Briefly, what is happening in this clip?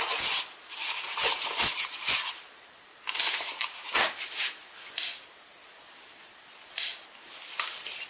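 Handling noise as an old Wolf electric drill and its paper instruction booklets are set down and shifted on a work surface: paper rustling and crinkling, with sharp light knocks and clicks.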